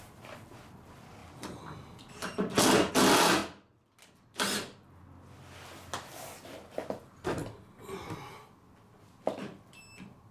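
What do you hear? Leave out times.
Cordless drill driving screws into timber floorboards in short runs, amid knocks of boards and tools being handled.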